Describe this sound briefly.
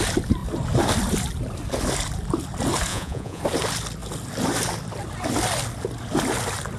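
Water splashing and lapping around a kayak in a steady repeating rhythm, like paddle strokes, over a low wind rumble on the microphone.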